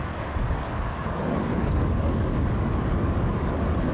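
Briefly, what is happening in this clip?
Steady low rumble of road traffic, with no clear clicks or distinct events.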